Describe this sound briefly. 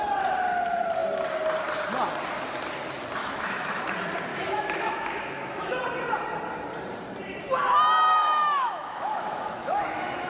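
Coaches and spectators shouting and calling out during a taekwondo sparring bout.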